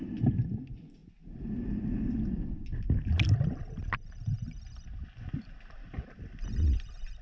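Underwater sound: uneven surges of water noise from the swimmer's movement, with scattered clicks and a faint steady high-pitched ringing in the water whose source is unknown.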